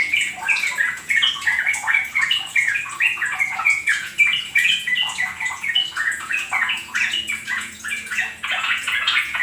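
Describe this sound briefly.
Yellow-vented bulbuls (trucukan) singing: a continuous, busy stream of quick bubbly chattering notes with no pause, the kind of recording played as a lure to set a pet trucukan singing.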